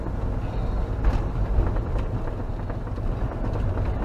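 Motorhome engine and tyre noise heard from inside the cab while driving on wet asphalt: a steady low rumble with road hiss, broken by a few short clicks or knocks.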